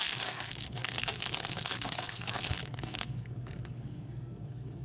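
Hockey card pack wrapper being torn open and crinkled by hand: dense crackling and tearing for about three and a half seconds, then fading to faint rustling as the cards are handled.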